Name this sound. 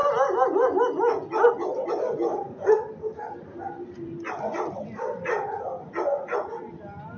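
dogs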